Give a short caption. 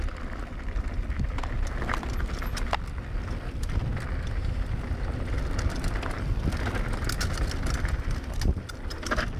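Cannondale Claymore mountain bike descending a gravel and dirt downhill trail at speed. Wind rumbles on the camera microphone, tyres crunch over loose stones, and the bike clatters and rattles over bumps, its chain slapping for want of a chain guide.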